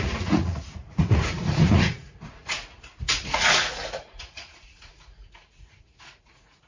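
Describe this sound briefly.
Repeated bursts of rustling and clattering as packaging and plastic Playmobil train parts are handled.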